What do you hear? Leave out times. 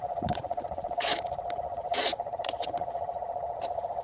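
A plastic flexible downspout elbow being handled, pushed onto a leaf blower's outlet tube and taped, with a series of sharp plastic scrapes, crinkles and tape pulls.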